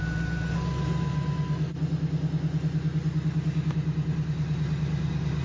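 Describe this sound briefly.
Supercharged V8 of a Ford SVT Lightning pickup starting on the key.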